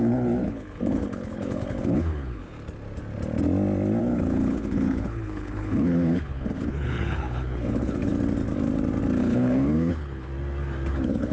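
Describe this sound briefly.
Husqvarna TE 150 single-cylinder two-stroke dirt bike engine being ridden hard, its pitch rising and falling over and over as the throttle is opened and closed.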